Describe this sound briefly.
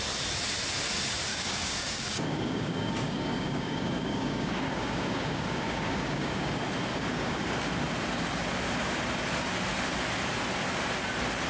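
Steady rush of wind and engine noise inside a C-17 transport's cargo hold with the paratroop doors open in flight.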